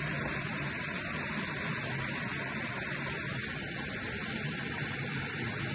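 River water flowing: a steady, even rushing noise, with one brief click right at the start.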